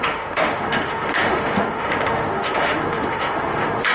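Stamped sheet-metal motherboard I/O shield being pressed into the rear opening of a PC case: a few sharp metallic clicks and taps with lighter ticks between, the loudest click near the end as it is pushed to snap into place.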